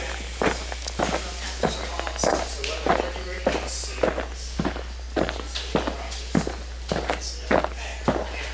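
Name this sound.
footsteps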